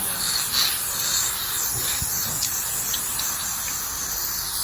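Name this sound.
spray can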